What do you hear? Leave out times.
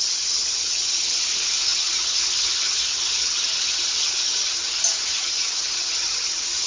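Waffle batter sizzling inside a closed electric waffle iron, a steady hiss.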